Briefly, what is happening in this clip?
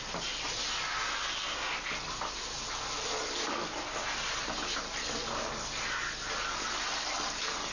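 Handheld salon shower head spraying water onto hair and into a backwash basin, a steady hiss with uneven splashes.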